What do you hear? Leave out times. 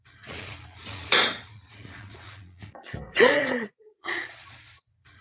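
Pots, pans and dishes clattering and knocking in a kitchen, with a couple of sharp clinks, over a low steady hum.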